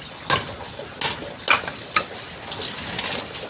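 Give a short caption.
Machete chopping cassava stems into short planting cuttings: sharp, irregular strikes, often two in quick succession.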